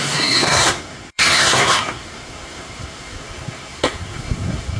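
A small motorised hand tool runs in two short bursts, the second falling in pitch as it winds down; a sharp click follows about three and a half seconds in.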